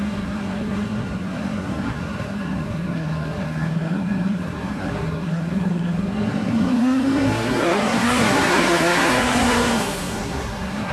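Twin-turbocharged Nelson small-block V8 of the 'F Bomb' Camaro, heard from inside the cabin. It cruises steadily, then about six and a half seconds in it revs up under hard acceleration, rising in pitch with a growing hiss. It lets off sharply a few seconds later and settles back to a steady cruise.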